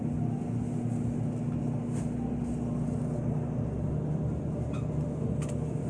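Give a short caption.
Steady electrical hum of refrigerated produce display cases, with a low tone that drops out and comes back a few times, and a few light handling clicks.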